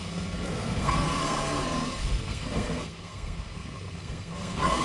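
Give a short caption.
Turbo V6 Formula 1 engine of a 2021 Alfa Romeo, heard from the onboard microphone.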